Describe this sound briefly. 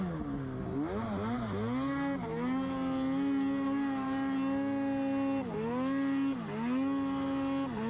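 Two-stroke mountain snowmobile engine, heard from the rider's seat, revving up and down over and over as the throttle is worked through deep powder, with several long stretches held at high revs.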